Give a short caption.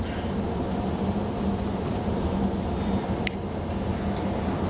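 Tour coach running along the highway, heard from inside the cabin: a steady low engine drone mixed with road noise.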